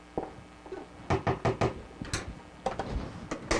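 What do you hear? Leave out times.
A spoon knocking and tapping against a plastic tub and mixing bowl as canned pumpkin is scraped out into the bowl: about a dozen sharp, irregular knocks, some in quick runs of three or four.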